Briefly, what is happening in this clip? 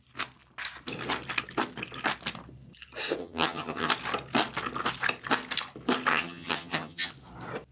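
Close-miked chewing and mouth sounds of a person eating braised kimchi stew with pork: a dense, irregular run of quick wet clicks and smacks.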